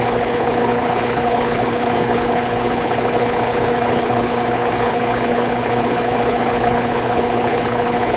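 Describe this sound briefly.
A steady machine hum of constant pitch, with several held tones over a low rumble that never changes.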